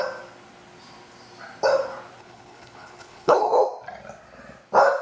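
English bulldog barking four times, about a second and a half apart, the third bark a little longer than the others.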